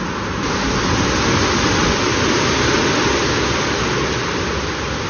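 Wind gusting through trees with leaves rustling, a steady rushing noise that swells a little under a second in and slowly eases toward the end.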